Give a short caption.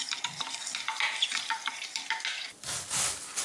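Kitchen utensils knocking and scraping against bowls and pans during food preparation.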